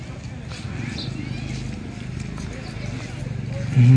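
Indistinct voices of people talking in the background, none of the words clear.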